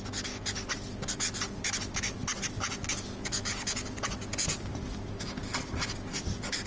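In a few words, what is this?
pen writing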